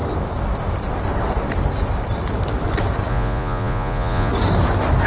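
A rapid series of short, high-pitched chirps, about four a second, that stops about two and a half seconds in.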